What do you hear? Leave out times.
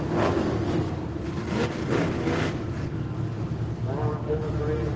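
A field of dirt-track street stock race cars running as a pack, a steady low engine drone.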